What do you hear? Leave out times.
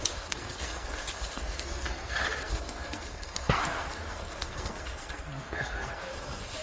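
Macaques picking strawberries out of a plastic basin: scattered light clicks and rustles over a low steady rumble, with a couple of brief faint calls.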